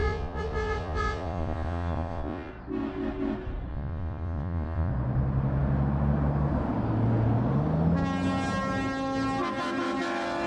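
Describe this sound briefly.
Heavy truck tractor units driving past one after another with their diesel engines running, and drivers sounding air horns.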